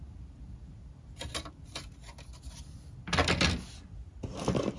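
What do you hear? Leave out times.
Plastic model-kit sprues being handled.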